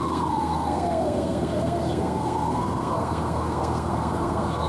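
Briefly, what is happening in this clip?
Steady city background hum from distant traffic.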